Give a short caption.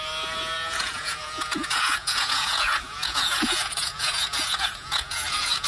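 Pen-style electric rotary tool whining steadily, its sanding bit grinding burrs off the edge of a cured UV resin pendant.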